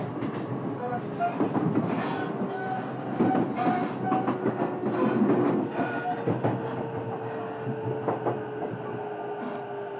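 Running noise aboard a JR East E233 series electric train's motor car: wheels knocking over rail joints, the sharpest knocks about three seconds in, over a steady rumble and a steady whine from the traction motors, with a few brief wheel squeals.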